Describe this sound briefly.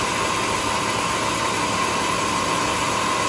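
A large sawmill band saw running steadily, a continuous even mechanical noise with a faint steady whine.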